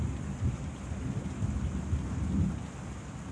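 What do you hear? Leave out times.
Rain falling steadily.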